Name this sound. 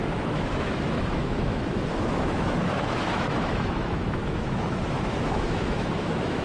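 ocean waves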